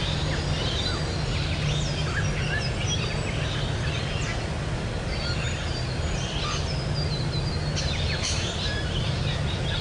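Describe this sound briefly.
Outdoor ambience of birds chirping and calling, with many short high calls overlapping throughout and a steady low hum beneath.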